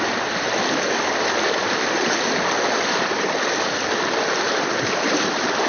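Fast-flowing muddy floodwater rushing over stones and across a flooded road, a steady, even rush of running water.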